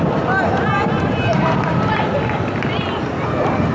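Distant voices calling and shouting across an outdoor soccer field over steady open-air background noise, with a few short knocks about halfway through.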